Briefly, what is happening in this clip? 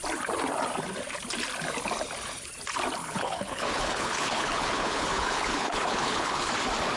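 Kayak paddle strokes and water lapping on a calm river.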